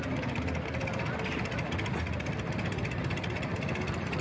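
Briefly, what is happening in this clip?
Indistinct crowd chatter over vintage engines running.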